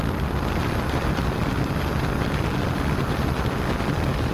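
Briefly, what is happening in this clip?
S650 hexcopter's electric motors and propellers running steadily in flight, heard close up through the onboard keychain camera's microphone as an even rushing drone with a faint low hum.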